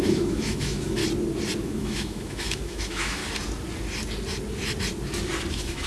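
Sponge rubbing and dabbing wet plaster onto a carved diorama wall surface: an irregular series of soft, scratchy strokes, a few a second.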